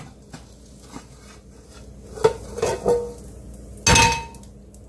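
A ceramic plate and a Tefal nonstick frying pan knocking together as the pan is turned upside down onto the plate to flip a cabbage-and-egg pancake: a few light taps, then a loud clatter with a brief ring about four seconds in, and another sharp knock near the end.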